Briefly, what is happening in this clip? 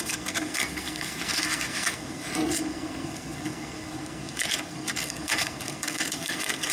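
Iridescent origami paper crinkling and crackling as hands open out and handle a folded clam shell, in irregular short crackles, over a steady low hum.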